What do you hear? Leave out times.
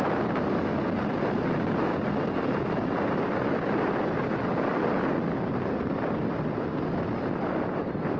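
Heavy wind rushing over the microphone of a Yamaha R15 V4 ridden at speed.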